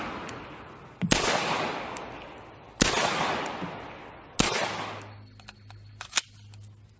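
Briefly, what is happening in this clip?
Mauser C96 pistol firing.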